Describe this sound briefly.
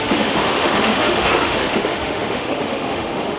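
Freight train of loaded container wagons passing close by, its wheels clattering over rail joints in a dense, steady rumble.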